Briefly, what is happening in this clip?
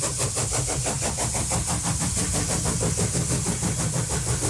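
HO-scale model train running along the track.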